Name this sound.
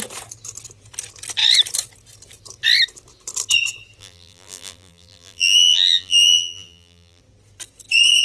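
cockatiel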